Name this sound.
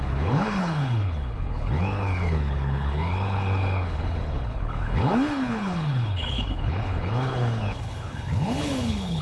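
motorcycle engine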